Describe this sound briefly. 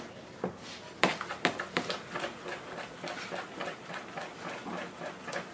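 Wire whisk beating a thick creamy batter in a plastic bowl.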